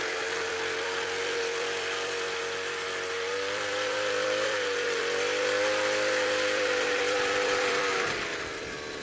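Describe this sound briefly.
Petrol brush cutter fitted with a cultivator attachment.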